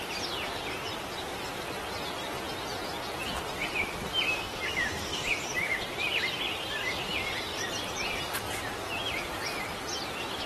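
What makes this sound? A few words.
songbird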